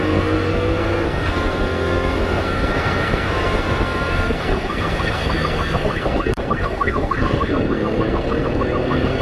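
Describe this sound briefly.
Police motorcycle riding hard, its engine revving up through the gears again and again. Its siren sounds in spells of stepped, alternating tones.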